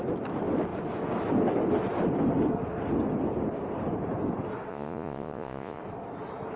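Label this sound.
ship machinery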